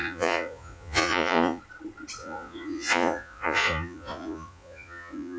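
Wire skimmer clinking and scraping against the rim of an aluminium kadai, about five sharp knocks spread over several seconds, as fried gulab jamuns are lifted from the oil and drained.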